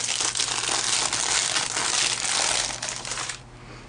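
Crinkling of a small white wrapper as an earring is unwrapped by hand, a busy crackle that stops about three and a half seconds in.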